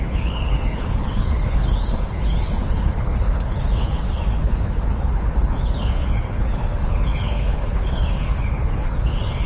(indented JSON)
{
  "date": "2021-05-03 04:30:00",
  "description": "04:30 Berlin, Königsheide, Teich - pond ambience",
  "latitude": "52.45",
  "longitude": "13.49",
  "altitude": "38",
  "timezone": "Europe/Berlin"
}